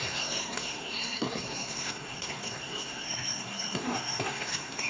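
Playing cards being handled against a wooden tabletop, giving a few soft clicks and taps as aces are slipped into the deck. High-pitched chirping runs through the background.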